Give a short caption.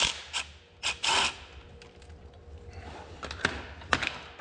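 Short bursts from a cordless impact driver and sharp metal knocks and clinks as bolts and the tractor's hydraulic valve body are worked loose and handled.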